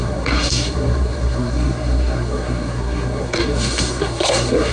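Yogurt being spooned onto spiced beef in a steel bowl: quiet handling sounds with a few faint clicks and one sharp click about three and a half seconds in, over a low steady hum.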